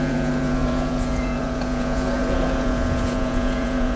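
Steady electrical hum with several evenly pitched overtones, unchanging throughout, over a faint low rumble.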